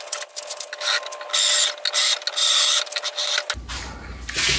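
Cordless drill drilling out the rivets of an aluminum window sash frame, running in several short bursts over a faint steady whine and stopping a little before the end.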